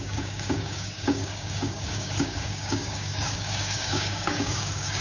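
Minced mutton sizzling as it is fried (bhuna) in a nonstick pot, cooking in the water it has released, while a silicone spatula stirs it with soft scrapes about twice a second.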